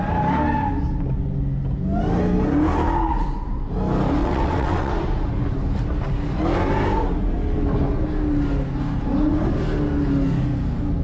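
A car doing a burnout: the engine revs hard in about five rising-and-falling surges while the tyres spin and squeal.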